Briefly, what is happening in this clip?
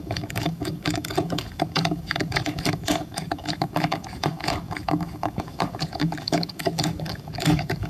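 Irregular clicking and tapping of a small plastic Hexbug BattleBots toy robot being handled, its hard plastic shell and wheels knocking on a tabletop, with a few sharper knocks.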